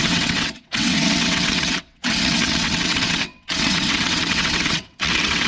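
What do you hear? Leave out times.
Cordless DeWalt 20V MAX drill driving the screw of a ball joint press to push a brake caliper piston back into its bore.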